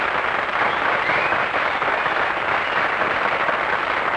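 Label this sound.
applause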